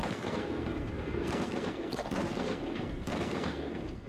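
A multi-charge bamboo gunpowder device going off in a rapid, continuous string of small cracks like a string of firecrackers, its charges fused to fire one after another rather than all at once. Louder single bangs stand out at about a second and a half, two and a quarter, and three and a quarter seconds in.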